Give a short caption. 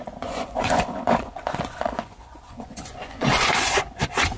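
A cardboard sandwich box crinkling and scraping in short, irregular bursts as a sandwich is lifted out.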